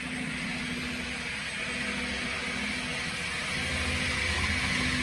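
N gauge model HST train running along the layout: a steady motor whir and a hiss from the wheels on the track, growing slowly louder.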